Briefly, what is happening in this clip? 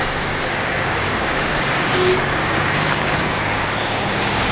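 A steam-hauled vintage train rolling slowly past on street track.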